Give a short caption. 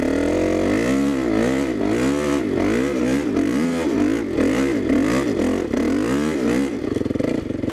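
Dirt bike engine running under load on a rough off-road trail.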